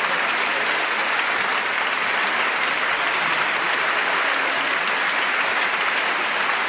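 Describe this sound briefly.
Concert audience applauding steadily, a dense even clapping that neither builds nor fades.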